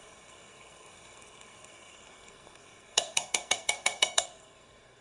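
A metal spoon tapped rapidly against the rim of a small glass jar, about nine ringing clinks in just over a second, a little past halfway, knocking the curry oil off the spoon. Under it, a faint steady sizzle from the frying pan.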